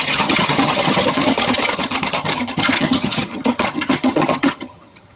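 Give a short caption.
Black-capped lory bathing in a water bowl.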